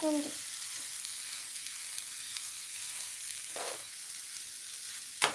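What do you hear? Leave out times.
Cluster beans and scrambled egg frying in a nonstick pan, stirred with a steel spoon.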